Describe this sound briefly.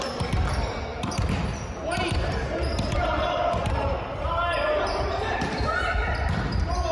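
Volleyball players calling out and talking, with repeated ball thumps on a hardwood floor, all echoing in a large gymnasium.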